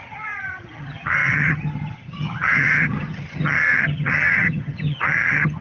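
Crows cawing: five loud caws, two of them back to back, after softer calls in the first second.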